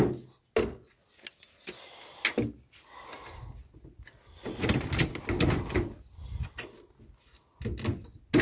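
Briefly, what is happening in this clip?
A hut door being handled and opened: several sharp clicks and knocks from the handle and latch.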